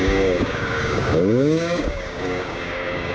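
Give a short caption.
KTM 300 two-stroke dirt bike engine running hard on the throttle.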